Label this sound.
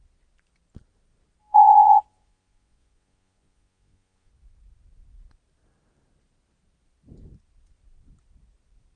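Morse code tone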